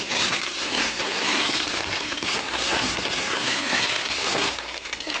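Plastic garbage bag and food packaging rustling and crinkling steadily as gloved hands dig through them.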